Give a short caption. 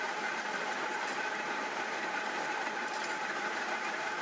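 Open crossbench electric tramcars of the Manx Electric Railway running side by side at steady speed: a steady whine of traction motors and gearing over the noise of wheels on the rails, with a few faint clicks.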